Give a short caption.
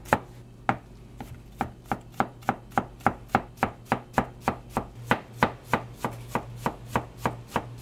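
Chef's knife chopping celery and carrots on a plastic cutting board.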